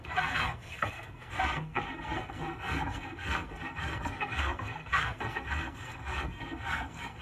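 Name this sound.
spokeshave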